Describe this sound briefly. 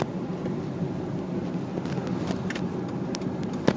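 Car driving, heard from inside the cabin: a steady low rumble of engine and tyres on the road, with a few sharp clicks and small knocks scattered through it.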